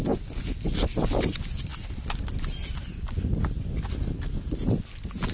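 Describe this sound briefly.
A runner's footsteps on a grassy, muddy trail, a steady run of footfalls picked up by a body-worn camera.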